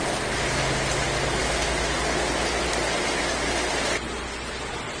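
Steady rain falling outside, an even hiss; about four seconds in it suddenly turns duller and slightly quieter.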